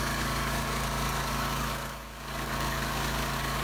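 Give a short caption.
Small gasoline engine of a log splitter running steadily at constant speed.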